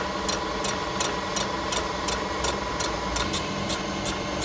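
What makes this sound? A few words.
milling machine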